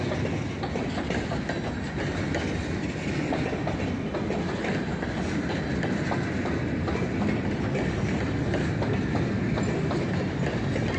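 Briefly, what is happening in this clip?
Freight train of covered hopper cars rolling past close by: a steady, loud noise of steel wheels running on the rails.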